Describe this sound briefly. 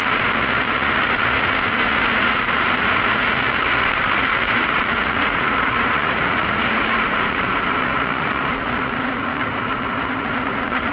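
Mazda MX-5 race car's four-cylinder engine heard from inside the cockpit at racing speed, its note rising and falling repeatedly through gear changes and corners, under a steady hiss of wind and road noise.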